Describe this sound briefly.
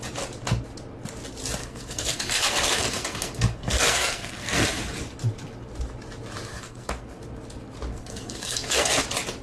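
Foil wrappers of Panini Prizm basketball card packs being crinkled and torn open by hand.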